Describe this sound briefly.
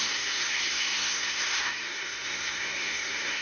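Handheld electric angle grinder running steadily and cutting into a metal antenna mast pipe, a continuous grinding noise over the motor's whine.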